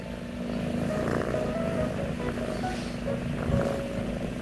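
A kitten purring steadily while it is stroked, with a low steady hum underneath.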